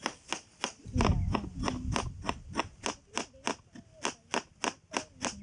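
Kitchen knife shredding a cabbage on a wooden chopping board: a steady run of sharp chops, about three or four a second. A brief low rumble comes about a second in.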